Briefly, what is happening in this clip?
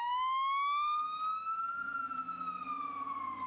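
Fire engine siren.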